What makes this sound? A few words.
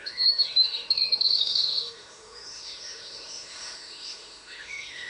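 air rifle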